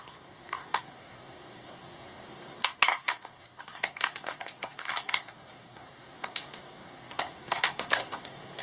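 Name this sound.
toy gun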